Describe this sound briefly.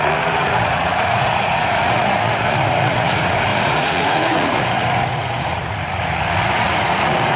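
Several demolition-derby pickup truck engines revving together, their pitches rising and falling over a steady rumble as the trucks push and ram each other.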